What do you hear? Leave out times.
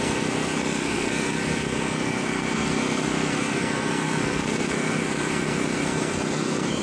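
An engine drone running at one steady speed throughout, with no revving.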